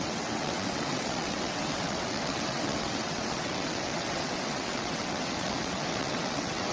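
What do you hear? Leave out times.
Steady rushing of water tumbling over rocks in a forest stream, with waterfall spray.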